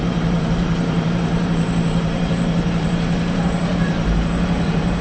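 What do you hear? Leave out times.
Saloon of a VDL SB200 single-decker bus with a Wright Pulsar 2 body under way: steady engine drone and road rumble.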